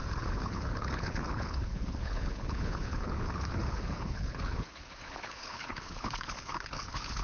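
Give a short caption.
Wind rushing over the microphone during a mountain-bike descent, with the rumble of the bike running over the trail.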